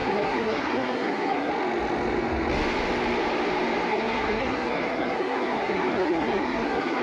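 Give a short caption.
Two motorcycles riding the vertical wall of a wall-of-death drum, their engines revving hard without a break, loud and steady.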